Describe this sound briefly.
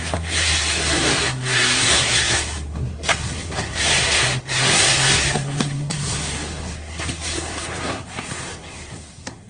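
Sponges loaded with wet Ajax cleanser paste being squeezed and worked by gloved hands: a dense, crackly squelching of paste and foam.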